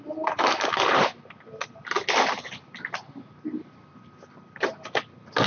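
Off-camera rustling or crinkling handling noise in two short bursts, then a few light clicks near the end.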